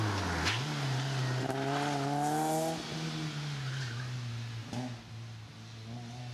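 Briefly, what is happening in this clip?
Fiat Cinquecento rally car's engine revving hard, its pitch rising and falling over and over as the driver accelerates and lifts between tight turns.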